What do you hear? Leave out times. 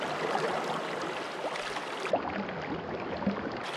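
Creek water running steadily over rocks.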